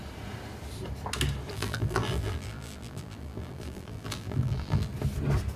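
Handling noise from a Gigabyte Aorus 17X laptop being moved on a desk while its power cable is plugged back into the rear port: soft rubs with scattered light clicks and knocks.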